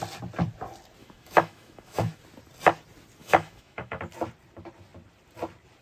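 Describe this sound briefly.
A large knife chopping fresh greens on a wooden cutting board.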